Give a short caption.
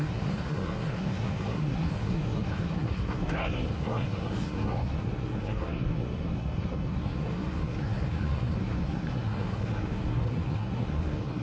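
Steady engine hum and tyre noise inside the cabin of a vehicle driving on a snow-covered road.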